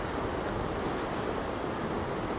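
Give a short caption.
Steady rush of the Shoshone River's whitewater tumbling over boulders, a dense even roar with no pitch.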